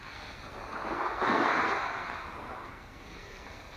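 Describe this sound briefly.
Small waves lapping on a pebble beach.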